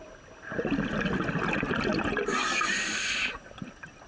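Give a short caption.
Scuba diver breathing through a regulator underwater: a short hiss on each breath in.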